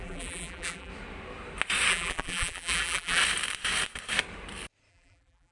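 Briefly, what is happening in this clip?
Stick arc welding on the crank gear wheel of a breast drill to build up its broken teeth: a crackling, spitting arc with sharp pops.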